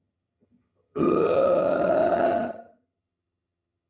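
A man's single long, loud burp, starting about a second in and lasting nearly two seconds before it fades out.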